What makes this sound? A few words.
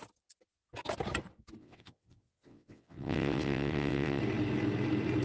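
power tool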